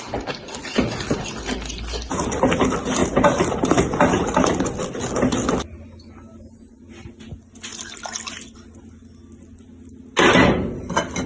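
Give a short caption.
Wire whisk beating a wet batter in a glass bowl: quick clicking and scraping of the wires against the glass with sloppy wet mixing sounds, in spells. There is a short quiet stretch.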